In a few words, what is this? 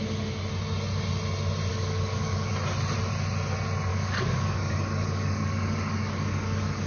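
excavator engine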